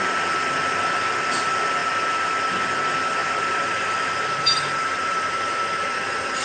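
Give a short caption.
Craft heat gun running steadily, its fan blowing hot air with a steady high whine as it dries wet acrylic paint to touch dry.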